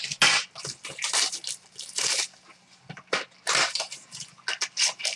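Trading-card pack wrappers being torn open and crinkled by hand: a run of short, irregular rips and rustles, with the sharpest, loudest one about half a second in.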